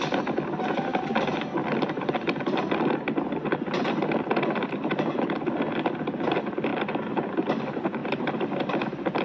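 West Express Ginga train running, heard from inside the carriage: a steady, dense rattle and rumble of the moving train.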